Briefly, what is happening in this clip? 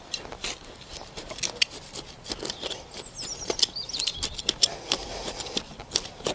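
Irregular crackling, clicks and rustles of hands working soil and handling young plants in a garden bed.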